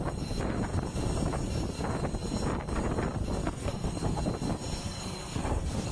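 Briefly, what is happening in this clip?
Jet aircraft engine noise.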